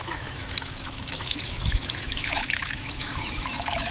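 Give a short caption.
Water trickling and splashing as the ridged bowl of a small gold centrifuge is rinsed out.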